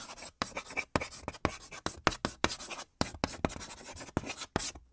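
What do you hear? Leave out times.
Chalk writing on a blackboard.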